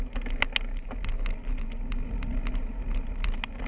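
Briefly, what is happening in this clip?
Steady rumble of riding a bicycle along a road, low and constant, with scattered sharp clicks and rattles a handful of times.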